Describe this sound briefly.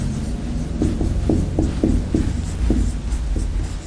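Marker pen writing on a whiteboard.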